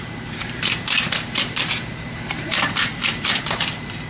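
A deck of tarot cards being shuffled by hand: a quick, irregular run of crisp card snaps that starts about half a second in.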